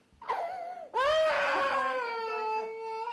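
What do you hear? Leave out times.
A baby crying hard in long, loud wails that slowly fall in pitch.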